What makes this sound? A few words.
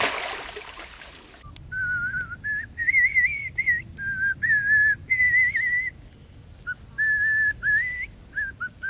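whistling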